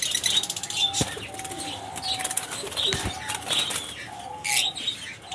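Lovebirds chattering and chirping in fast runs of high clicks, with a flutter of wings and a couple of soft knocks.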